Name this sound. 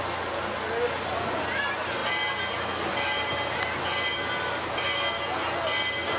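steam whistle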